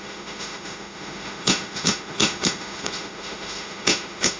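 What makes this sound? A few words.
clicks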